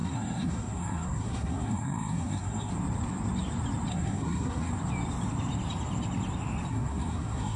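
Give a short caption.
Outdoor park ambience: a steady low rumbling noise under a thin, steady high-pitched whine.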